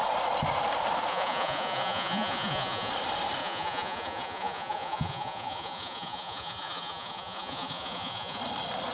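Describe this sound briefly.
16mm-scale live steam garden-railway trains running past: steady steam hiss and the running noise of small wheels on the metal track.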